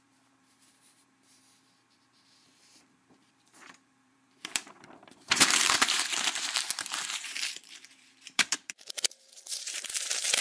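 Sheets of paper crumpled and rustled right against the microphone. Quiet at first, then loud crinkling from about four and a half seconds in, a few sharp crackles, and another loud stretch of crinkling near the end that cuts off suddenly.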